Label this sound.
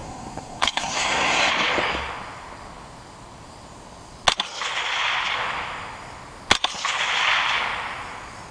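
rifle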